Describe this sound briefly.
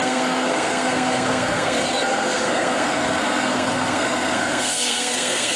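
Forestry harvester at work: the machine's engine and hydraulics running steadily while the harvester head feeds and delimbs spruce logs.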